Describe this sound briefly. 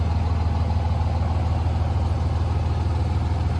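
Dodge Ram 3500 dually pickup's engine idling steadily, a deep even drone.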